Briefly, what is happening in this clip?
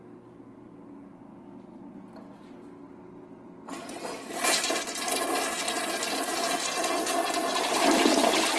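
Crane Hymont toilet flushing.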